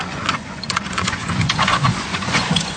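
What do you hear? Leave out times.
A key bunch jangling and clicking at the ignition lock of a Lada Zhiguli as the key is fitted and handled, a run of light, irregular metallic clinks, before the engine is started.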